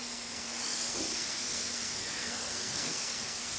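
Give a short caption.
EGO Power+ 3200 PSI battery pressure washer spraying water onto a car through a 40-degree nozzle in turbo mode: a steady hiss of the jet over a steady hum.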